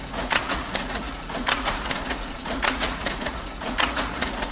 Muzeum Fabryki Manufaktura, Łódź, Polska - Old weaving machine
The Museum of the Factory is a place where you can discover the history of textile factory founded by Izrael Poznański in mid 19th century. In the times of its past glory the factory produced million of metres of cotton material.
Łódź, Poland